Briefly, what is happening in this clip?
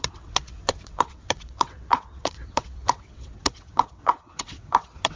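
Wooden pestle pounding red chilies in a clay mortar.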